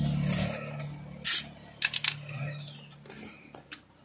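A plastic bottle of fizzy lemon soda being handled and drunk from inside a car: a short sharp hiss about one and a half seconds in, then a few quick clicks, over a low steady hum that fades away.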